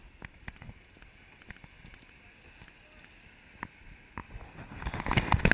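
Footsteps on wooden stairs and a wooden bridge, heard through a body-worn action camera as scattered knocks over a faint steady hiss. A louder burst of knocking and rubbing comes about four and a half seconds in.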